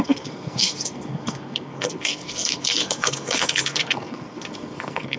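Clear plastic sleeve on a LaserDisc jacket crinkling and rustling as it is handled, a run of irregular crackles that is busiest in the middle.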